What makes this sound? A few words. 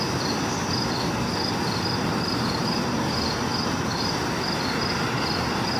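cricket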